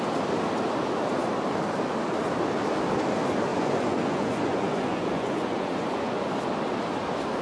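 Surf breaking on a sandy beach: a steady, even wash of waves.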